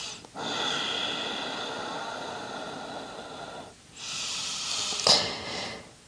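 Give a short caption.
A woman taking slow, deep breaths: three long breaths.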